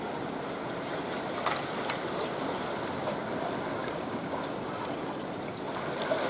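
Steady wash of harbour water with wind on the microphone, growing a little louder near the end, with a couple of faint clicks about one and a half seconds in.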